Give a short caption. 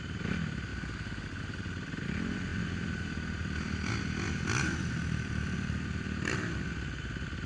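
Dirt bike engines idling, with about half a dozen quick throttle blips that rise sharply and fall back to idle.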